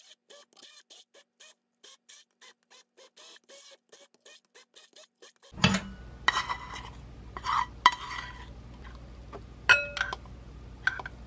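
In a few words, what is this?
glass bowl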